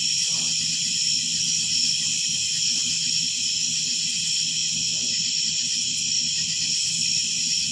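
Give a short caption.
Steady chorus of crickets and other night insects, a continuous high-pitched trilling on several pitches.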